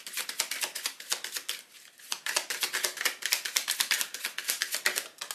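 A deck of Lenormand cards being shuffled by hand: a rapid run of crisp card clicks, about eight a second, with a brief pause about two seconds in.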